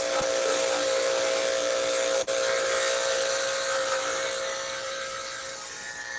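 Electric dog grooming clippers running with a faint, steady buzz as they trim the fur on a poodle's paw. There is a brief click about two and a half seconds in, and the buzz fades near the end.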